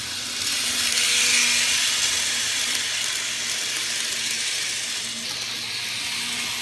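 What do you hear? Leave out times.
N scale model train running along the track: a hiss of small wheels on rail over a low steady hum, swelling as cars pass close and fading again.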